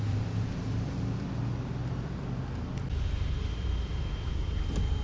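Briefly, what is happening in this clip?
Steady road-traffic noise.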